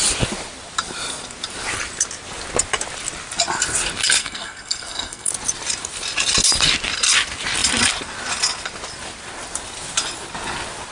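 Scattered clinks and light knocks of small hard objects being handled, like metal utensils or keys, with the loudest cluster about six and a half seconds in.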